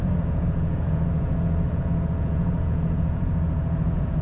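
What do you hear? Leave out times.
Volvo FH 540 truck's six-cylinder diesel engine and road noise, a steady low drone while cruising at constant speed.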